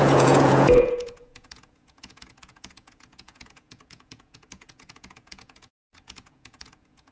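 A sharp metallic click with a short ring about half a second in, as the steel circlip is fitted onto the turbo core. After it comes near silence broken by very faint, irregular keyboard-typing clicks.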